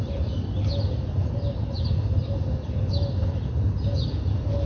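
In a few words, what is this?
bird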